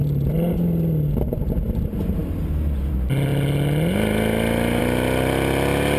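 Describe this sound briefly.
Stock exhaust of a Mercedes C63 AMG's 6.2-litre V8, recorded right at the rear bumper. The pitch sinks as the car eases off.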